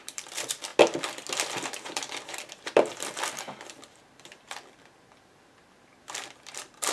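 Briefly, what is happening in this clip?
Packs of stickers being rifled through.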